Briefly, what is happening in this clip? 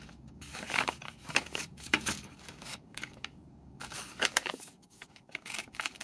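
A paper envelope being opened and its voucher and cards pulled out and handled.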